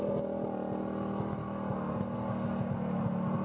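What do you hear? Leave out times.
Rally cars driving at speed on a gravel stage, engines revving up and down through the gears as they approach and pass.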